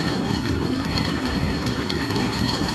Lisbon, Belém, marina - mast symphony
the rigging of the boats jingling and rattling creating a dense pattern. wind whistling among the masts.